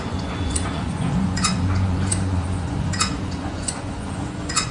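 Opened 2.5-inch laptop hard drive powered up, its head arm clicking at an even pace, about one click every three-quarters of a second, over a low steady hum. The drive is failing to read and is not recognised, which the owner says could mean a faulty controller board.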